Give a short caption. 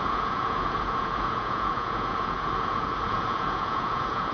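Honda CBR600 F4i inline-four motorcycle running at road speed, heard under a steady rush of wind buffeting the camera microphone.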